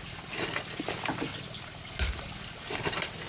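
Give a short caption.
Garden hoe chopping into loose soil.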